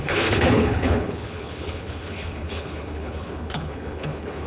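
A ratchet with a crow's-foot wrench being worked in among an excavator's hydraulic hoses and line fittings. There is a short clatter and rubbing of metal and hoses in the first second, then a few light metal clicks over a steady low hum.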